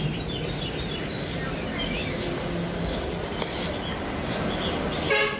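Steady street traffic noise with a short horn honk near the end.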